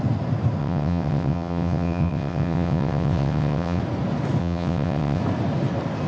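Steady low rumble of a Bombardier Flexity Outlook tram coming out of a tunnel toward a tram stop.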